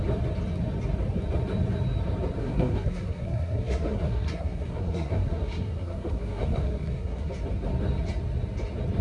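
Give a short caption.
Cabin sound of a narrow-gauge Yokkaichi Asunarou Railway electric train running: a steady rumble of wheels on rail with scattered small clicks and rattles.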